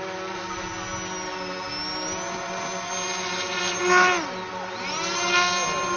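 Whine of a radio-controlled model's motor and propeller, its pitch wavering; a little past the middle it peaks in loudness and the pitch drops sharply, then climbs back up.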